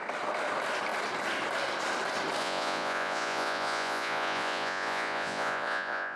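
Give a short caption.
Congregation applauding.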